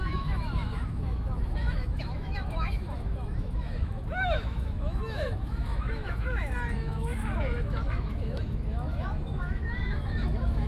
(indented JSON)
{
  "title": "Daan Forest Park, 大安區 - Children Playground",
  "date": "2015-06-26 21:37:00",
  "description": "Children Playground, in the park",
  "latitude": "25.03",
  "longitude": "121.54",
  "altitude": "16",
  "timezone": "Asia/Taipei"
}